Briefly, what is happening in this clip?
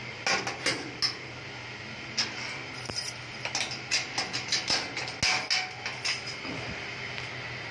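Irregular metallic clinks, knocks and rattles from a stainless-steel animal cage, its bars and door moving against the frame.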